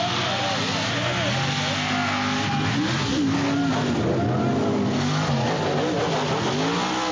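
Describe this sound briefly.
Mega mud trucks racing at full throttle, the engines loud, their revs surging up and falling back again and again as the tires churn through mud and the trucks go over jumps.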